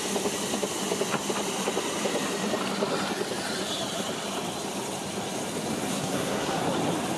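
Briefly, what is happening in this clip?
Narrow-gauge steam locomotive passing close with its train, steam hissing.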